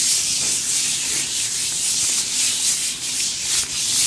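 Latex-gloved hands rubbing against each other close to a microphone: a soft, steady rustling.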